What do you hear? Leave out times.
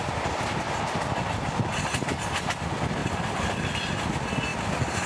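A passenger train running at speed, heard from an open carriage window: a steady, loud rumble of the wheels on the track with the rush of the air.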